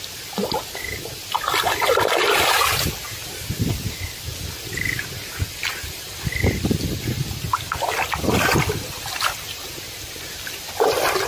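Water splashing in a few short bursts as a hooked fish thrashes at the surface on the line, the loudest about two seconds in and weaker ones later.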